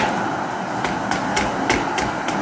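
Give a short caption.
Frozen chicken-and-potato fingers being pulled apart and lifted off parchment paper in a metal baking tray: irregular crackles and clicks of paper and frozen mixture.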